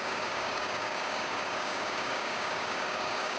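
Tractor pulling a rotary tiller through a field, giving a steady, even mechanical whirr and clatter.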